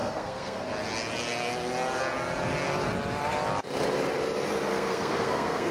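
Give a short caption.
Several racing scooter engines revving and passing, their overlapping whines rising and falling in pitch as they brake and accelerate through the corners.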